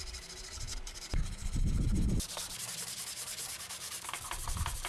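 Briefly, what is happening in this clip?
Hand sanding the wooden case of an antique reed organ: abrasive rubbing strokes on wood, in several separate stretches with short pauses.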